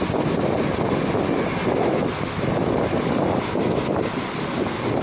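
An SBB fire-fighting and rescue train's diesel engine runs as the train rolls slowly past. The noise rises and falls in uneven surges about twice a second.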